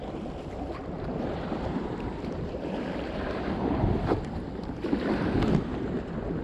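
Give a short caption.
Wind buffeting the microphone over small waves washing against the shore.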